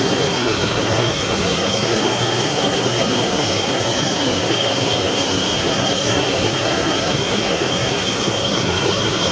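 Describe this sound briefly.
Rocky mountain stream rushing over boulders and a small waterfall: a steady, unbroken sound of white water.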